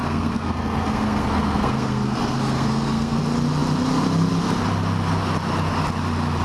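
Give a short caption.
Yamaha R1 inline-four engine running through Yoshimura R77 exhaust cans with the baffles out, ridden inside a road tunnel. The engine note shifts up and down in steps with throttle.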